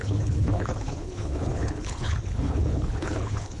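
Wind rumbling on the microphone of a kayak-mounted camera, with water lapping and splashing around the kayak on open lake water.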